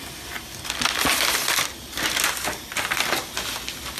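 Paper-and-plastic sterile packaging of a bipolar cautery probe crinkling and rustling as it is opened and handled, in several crackly bursts. A sharp snap comes at the very start.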